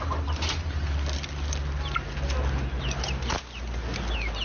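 Birds chirping with short, high, falling calls, over a low steady hum that stops with a sharp knock about three seconds in.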